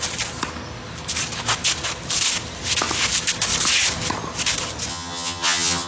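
Tennis rally: a few separate sharp pops of rackets striking the ball and the ball bouncing on the court, the loudest about four seconds in, with players' shoes scuffing and shuffling between shots.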